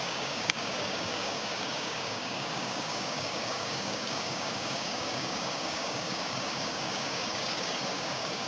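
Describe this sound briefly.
Steady rush of shallow stream water flowing over rocks.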